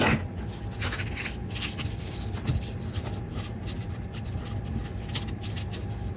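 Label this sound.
glue stick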